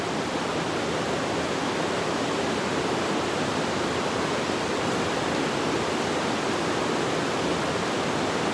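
Steady rush of creek water flowing among boulders.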